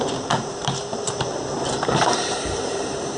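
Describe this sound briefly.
Handling clicks and knocks from a Yashica T2 compact 35mm camera being loaded: the plastic back door opened, a film cassette set in and the film leader drawn across. The sharp clicks are scattered throughout.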